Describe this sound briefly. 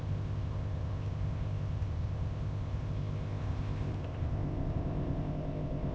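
ATV engine running at a steady trail speed: a constant, even drone.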